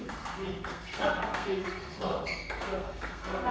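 Table tennis rally: the celluloid-type ball clicking off rubber-faced bats and bouncing on the table, a hit or bounce every fraction of a second at an uneven pace, with players' voices over it.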